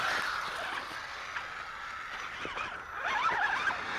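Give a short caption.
Electric motors and geared drivetrains of radio-controlled rock crawlers, an Axial Wraith and a Twin Hammer, whining as they climb over rocks.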